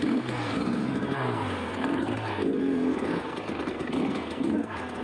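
KTM dirt bike engine revving, its pitch rising and falling several times. The engine sound cuts off sharply near the end and gives way to a short burst of TV-static hiss.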